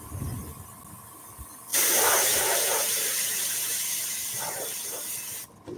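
Dual-action airbrush spraying paint through a stencil: a steady hiss of air that starts suddenly about two seconds in and cuts off sharply nearly four seconds later, when the trigger is released.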